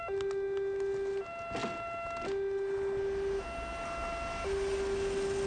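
Two-tone hi-lo siren of the ambulance kind, switching between a low note and a higher note about once a second. A short knock with a falling swoop comes near one and a half seconds in, and a low rumble and hiss build from about three and a half seconds in as a train passes the crossing.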